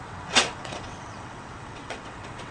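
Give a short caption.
A few light, scattered metal knocks and clicks as the battery stack's steel end plate and metal-cased Nissan LEAF cell modules are handled and shift against one another.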